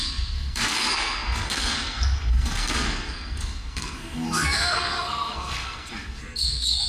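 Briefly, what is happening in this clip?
Squash rally.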